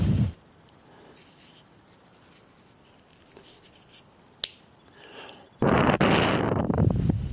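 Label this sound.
blowing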